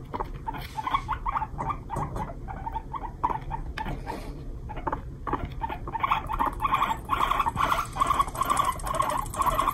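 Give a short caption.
Guinea pig teeth chattering.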